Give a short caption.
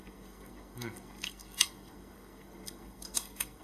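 A person eating lopis, a chewy glutinous rice cake, with a metal spoon from a ceramic bowl: mouth and chewing sounds with scattered sharp clicks of the spoon.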